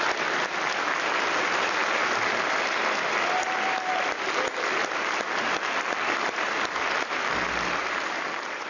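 Audience applauding steadily, a dense patter of many hands clapping.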